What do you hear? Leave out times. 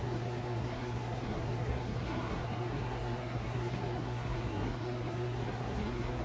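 Steady low mechanical hum in an underground light-rail station as a train approaches through the tunnel.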